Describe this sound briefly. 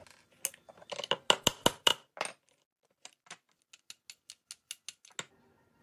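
Wooden toy parts being handled and worked on a hardwood workbench: scattered light wooden clicks and knocks.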